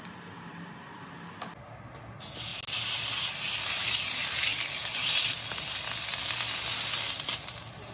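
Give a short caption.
Beef searing in a frying pan.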